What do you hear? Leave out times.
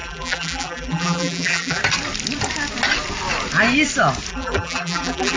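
Soondae bokkeum stir-frying on a hot stainless steel tray: the food sizzles while a metal spatula scrapes and stirs through it, clinking sharply against the tray several times.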